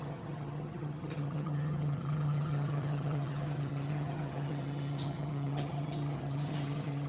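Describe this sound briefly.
Bus diesel engine with an exhaust leak, heard from inside the bus.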